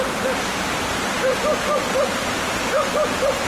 sound of water streams, Dogs barking
Zoom H4n +Rode NT4